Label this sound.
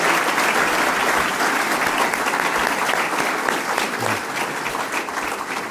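applause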